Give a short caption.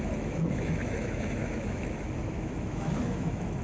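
Steady rushing, rain-like noise of wet concrete being poured on a construction site.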